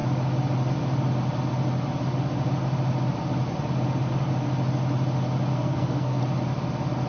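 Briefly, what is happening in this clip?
Car cruising at steady highway speed, heard from inside the cabin: an even low drone of engine and road noise that holds steady throughout.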